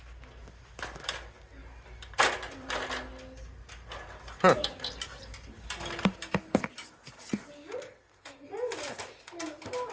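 Scattered clicks and knocks of handling, with a few brief muffled words; the sharpest click comes about halfway through.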